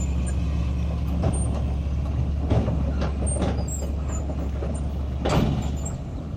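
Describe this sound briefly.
SANY crawler excavator's diesel engine running steadily as the machine tracks up steel ramps onto a lowboy trailer, with repeated clanks and knocks of the steel tracks on the ramps.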